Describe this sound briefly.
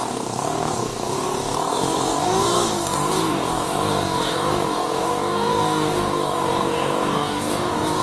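ATV engine running, its pitch wavering up and down with the throttle.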